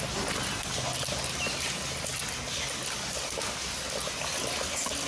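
Wooden masher (ghotna) churning thick cooked mustard-greens saag in a pot, with wet squelching and sloshing.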